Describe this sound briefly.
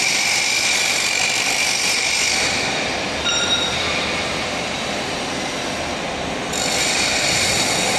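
Power tools working steel: a high grinding whine with hissing noise comes and goes in three long bursts over a steady background of machine noise, with a short clatter in between.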